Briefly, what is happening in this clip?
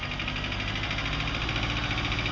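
Satoh Mitsubishi Bull compact tractor engine running steadily, its loudness dipping and swelling a little as the tractor drives and works its front loader in loose dirt.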